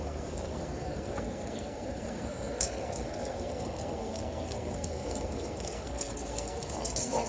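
Metal chain collar and leash hardware jingling and clinking lightly and irregularly as dogs walk on leash, over a steady low outdoor rumble.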